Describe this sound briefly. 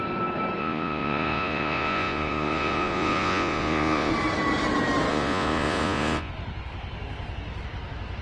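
Airliner engines growing louder as a plane closes in, their whine bending down in pitch as it passes.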